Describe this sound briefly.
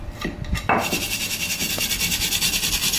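Steel wool scrubbed rapidly back and forth over a pressure-cooker lid around the valve seat, cleaning the metal in quick, even strokes.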